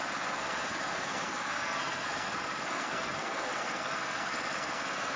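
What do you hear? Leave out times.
Engines running on an aircraft flight line.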